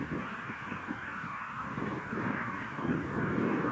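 Wind rumbling unevenly on the microphone over a steady outdoor hiss, with no distinct event.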